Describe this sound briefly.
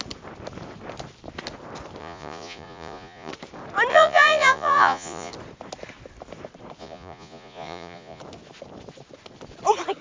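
Horse hooves beating along a wet, muddy track as a horse is ridden, a steady run of hoofbeats.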